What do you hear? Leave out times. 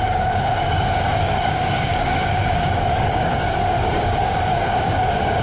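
BART train heard from inside the passenger car: a steady rumble from the wheels and running gear.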